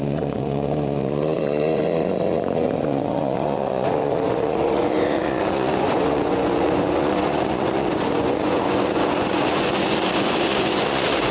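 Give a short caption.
Ducati Monster 1100 EVO's air-cooled V-twin engine under way on track, rising in pitch as it accelerates and dropping back at each upshift.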